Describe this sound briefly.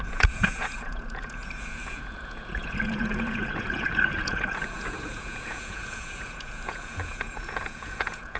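Underwater sound through a camera housing: a scuba diver's regulator breathing.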